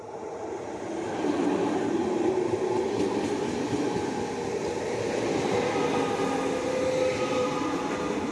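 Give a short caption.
Double-deck electric passenger train passing close by on the rails.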